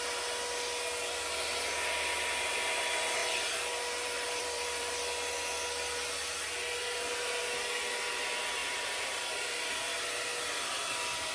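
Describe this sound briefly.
Handheld hairdryer running steadily, its air stream blowing wet acrylic paint across a canvas.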